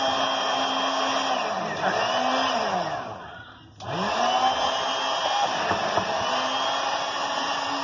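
Immersion stick blender running in a tall cup, emulsifying hollandaise sauce while melted butter is drizzled in. Its motor pitch sags twice, and it winds almost to a stop about three and a half seconds in before starting up again and running steadily.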